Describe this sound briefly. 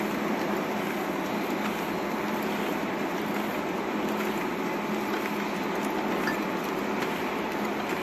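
Automatic card feeder and top-labeling machine running: a steady whir of its conveyor and feeder motors, with a constant hum and scattered faint clicks.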